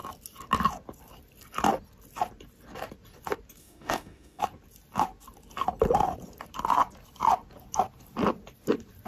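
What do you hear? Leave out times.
Lumps of chalk being bitten and chewed: a run of sharp, dry crunches at an uneven pace.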